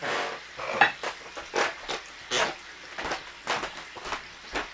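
Bacon frying in a cast iron skillet on a wood stove: a faint sizzle with irregular crackles and pops of spitting fat, about one or two a second.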